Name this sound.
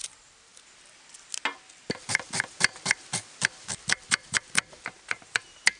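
knife chopping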